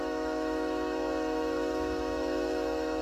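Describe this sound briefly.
Diesel locomotive air horn sounding a chord in three blasts.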